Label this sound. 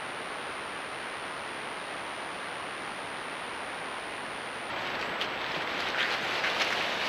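footsteps in leaves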